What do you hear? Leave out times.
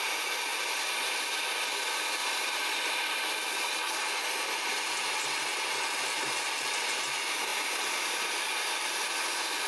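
Handheld propane torch burning with a steady hiss as its flame heats an aluminium pop can for brazing with an aluminium rod.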